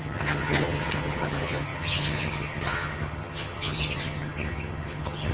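Birds chirping, with short sharp clicks as a beagle noses among small fallen green mangoes on paving tiles.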